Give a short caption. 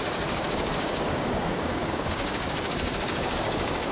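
Door-mounted, belt-fed machine gun on a Seahawk helicopter firing rapid, sustained automatic fire.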